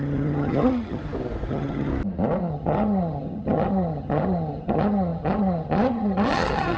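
Litre-class inline-four superbike engine idling, then revved in quick repeated throttle blips, about one and a half a second, each rising and dropping back. A sharper, higher rev comes near the end.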